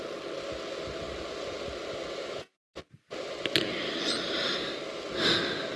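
Steady hiss from the shared video's soundtrack, cut to dead silence for about half a second halfway through by a streaming dropout. Faint voice sounds come in during the second half.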